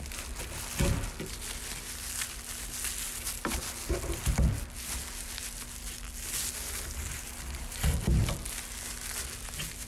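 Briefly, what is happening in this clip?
Loops of plastic grocery-bag yarn (plarn) rustling and crinkling as they are pulled through one another by hand.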